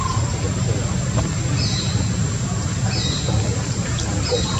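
A bird giving a short high call three times, about one and a half seconds apart, over a steady low rumble and a thin steady high tone.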